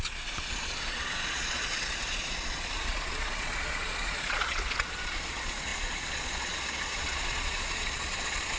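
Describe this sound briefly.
Pool water lapping and gurgling against a camera held at the water's surface, with a steady low rumble.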